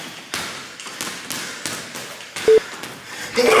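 Boxing gloves punching a heavy bag in a steady string of hits, about three a second. Near the end come two short beeps about a second apart, then a man laughing.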